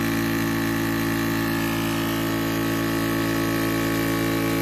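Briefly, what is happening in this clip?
Portable high-pressure PCP air compressor running steadily as it charges an airgun's submerged air tube for a leak test.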